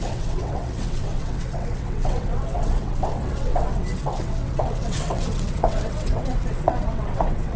Montreal: 1000 de La Gauchetiere Terminus - 1000 de La Gauchetiere Terminus
equipment used: Ipod Nano with Belkin Interface
Waiting for the 55 bus in the indoor South Shore bus terminal, all lines delayed 20 minutes, 1000 De La Gauchetiere
Montreal, QC, Canada, 13 May